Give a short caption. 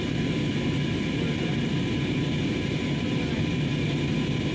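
Steady cabin noise of an AirAsia Airbus A320-family airliner at cruise, heard from inside the cabin: the constant roar of the jet engines and airflow over the fuselage.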